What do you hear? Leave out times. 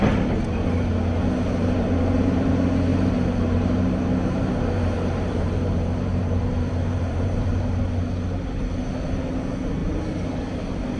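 Hyundai crawler excavator's diesel engine running steadily under load, its note shifting as the machine digs, lifts and swings. A few sharp knocks and clanks come from the bucket working rocky rubble.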